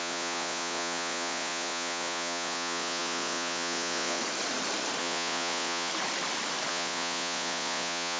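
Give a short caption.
Water rushing and splashing over rocks in a small waterfall and shallow stream, a steady hiss.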